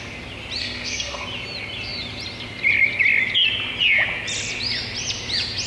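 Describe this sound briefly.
Small birds chirping and twittering in clusters of quick high notes over a faint steady hiss.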